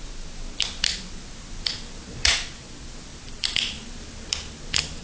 Sound effects > Other mechanisms, engines, machines
Pen clicks
just a pen clicking to various intensities/durations
pen, click, button